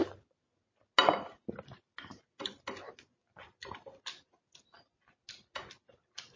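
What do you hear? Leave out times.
Close-miked eating sounds: wet chewing and lip smacks as rice and fish curry are eaten by hand, in quick irregular clicks, with two longer wet noisy stretches.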